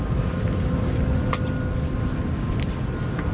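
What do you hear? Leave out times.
Wind buffeting the microphone outdoors: a steady low rumble with a faint steady hum underneath and a few light clicks.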